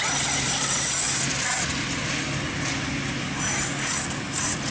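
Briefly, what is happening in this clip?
Brushless electric RC monster truck (HPI Savage Flux HP) driven in short bursts on grass and ramming a toy sports car: intermittent motor whine with knocks and rattles on contact, over a steady background noise.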